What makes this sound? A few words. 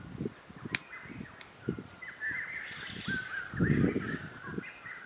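birds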